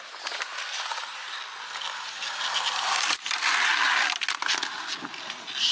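Skateboard wheels rolling over concrete. A sharp board clack comes about three and a half seconds in, followed by a louder rush of noise, then a few more clacks around four and a half seconds.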